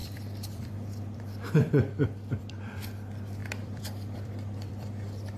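Small plastic clicks and wire rustles as hands work the electrical wires and plastic switch block into a wall switch box, over a steady low hum. About one and a half seconds in, a brief muttered vocal sound of a few syllables is the loudest event.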